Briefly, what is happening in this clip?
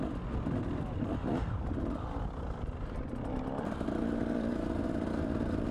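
KTM 300 EXC's single-cylinder two-stroke engine under way off-road, its pitch rising and falling as the throttle is opened and closed. A few sharp knocks and clatters come in between.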